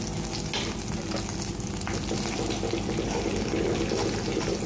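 Cumin seeds sizzling in hot oil in a kadai, with a few sharp pops and crackles, while a slotted spatula is stirred through them.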